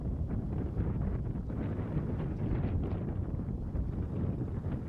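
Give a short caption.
Gusty wind buffeting the camera microphone: a constant low rumble.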